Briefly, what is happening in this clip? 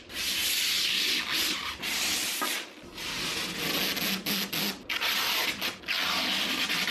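Protective plastic film being peeled off a clear panel and handled: a long rasping hiss as the film pulls away, broken by a few short pauses, with crinkling of the loose plastic sheet.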